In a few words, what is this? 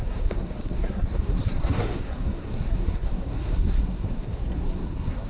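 bicycle wheels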